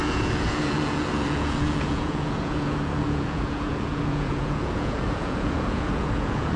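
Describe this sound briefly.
Street traffic: a continuous rumble of cars driving by.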